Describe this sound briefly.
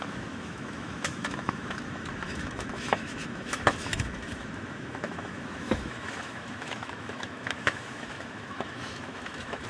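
Rain pattering steadily, with scattered clicks and knocks of camp gear being handled.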